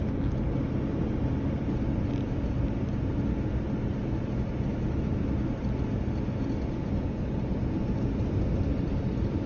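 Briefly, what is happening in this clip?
Steady low road and engine noise of a car driving, heard from inside the cabin.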